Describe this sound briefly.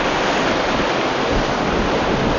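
Waves and boat wake washing and breaking, with wind buffeting the microphone.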